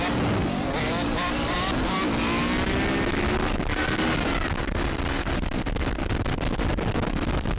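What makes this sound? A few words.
dirt bike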